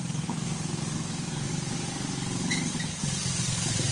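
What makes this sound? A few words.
motorcycle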